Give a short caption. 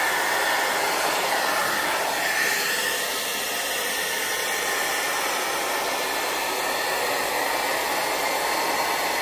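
Handheld hairdryer running on its hottest setting, a steady rush of blown air with a faint steady high tone, heating its coiled curly cord.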